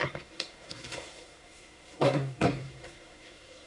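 LCD glass panel being laid and seated into a monitor's backlight frame, knocking against the frame: a few soft taps in the first second, then two louder knocks about half a second apart, a little past the middle.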